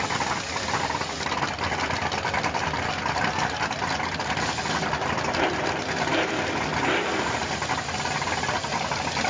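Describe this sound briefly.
Race car engine running loud and rough at idle.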